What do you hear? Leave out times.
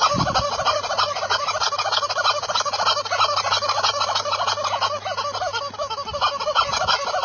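Rubber squeaky chicken toy squawking over and over without pause as a horse bites and shakes it in its mouth.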